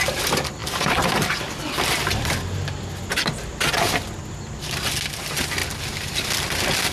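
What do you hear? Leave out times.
Plastic garbage bags rustling and crinkling in irregular bursts as they are pulled and shifted by hand in a dumpster.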